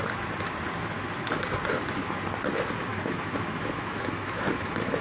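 Plastic clicking and rattling as a green plastic lidded container is gripped and pressed by hand: irregular small clicks over a faint hiss.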